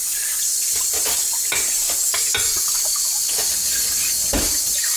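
Kitchen tap running into a stainless steel sink while dishes are rinsed, with a few sharp clinks and knocks of bowls and a pot, the loudest about two and a half and four and a half seconds in.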